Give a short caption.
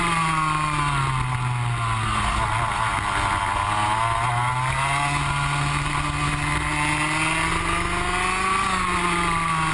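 On-board sound of a kart's Rotax Max 125 single-cylinder two-stroke engine at racing speed, its pitch climbing as it accelerates and falling as it slows, over and over through the lap.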